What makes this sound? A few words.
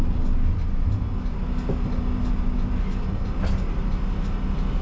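tram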